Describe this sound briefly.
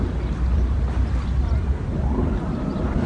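Outdoor seaside ambience with a steady low rumble of wind on the microphone.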